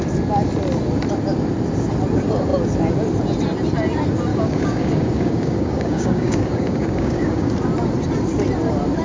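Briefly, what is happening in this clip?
Steady cabin noise of a jet airliner in flight, heard at a window seat beside the wing: the engines and rushing air make a loud, even noise.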